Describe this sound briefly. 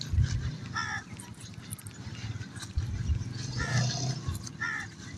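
Francolin (teetar) chicks giving a few short, soft calls at irregular intervals, with a low steady background hum.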